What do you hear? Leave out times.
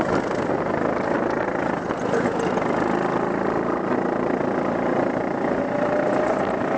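Go-kart engine heard from the driver's seat, running hard around a track.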